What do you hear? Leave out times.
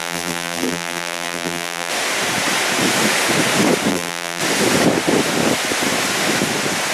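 Steady rush of fast-flowing water in a hydro canal, with gusts of wind buffeting the microphone.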